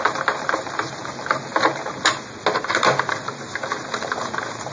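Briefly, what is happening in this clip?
Small Phillips screwdriver turning screws into a laptop's plastic bottom cover plate: irregular light clicks and ticks of the tip in the screw heads and against the plastic.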